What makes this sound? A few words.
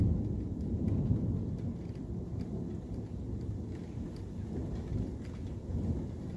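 thunder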